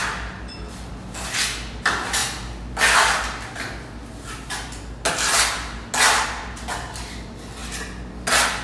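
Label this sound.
trowel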